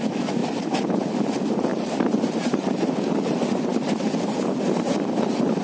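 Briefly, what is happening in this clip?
A train running along the line, heard from inside through an open window: a steady rumble of wheels on rail mixed with rushing air, with light scattered clicks.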